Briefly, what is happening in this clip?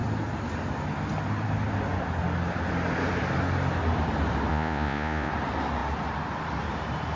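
Street traffic.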